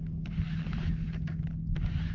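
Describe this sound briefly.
Scattered small clicks and light scrapes of hands working a baitcasting reel, over a steady low hum.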